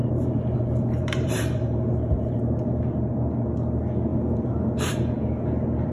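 A steady low mechanical hum, with two short breathy hisses, one about a second in and another about four and a half seconds in.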